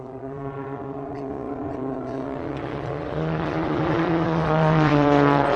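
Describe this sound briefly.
Propeller engine of a single-engine aerobatic plane running hard overhead.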